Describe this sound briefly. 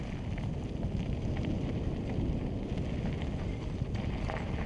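Mountain bike rolling down a rocky dirt single track: tyres crunching over dirt and stones, with wind rushing over the microphone. A few sharp knocks from the bike hitting rocks stand out.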